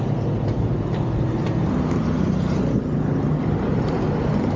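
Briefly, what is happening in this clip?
Car on the move: a steady engine hum with road noise.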